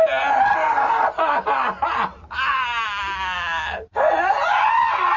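A man crying and wailing loudly in several long, drawn-out sobbing cries whose pitch slides up and down, with short breaks for breath.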